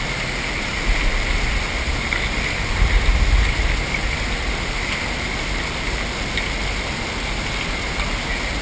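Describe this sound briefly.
Low rumbling gusts of wind on the microphone, coming and going, over quiet open-water ambience around a kayak, with a faint steady high whine.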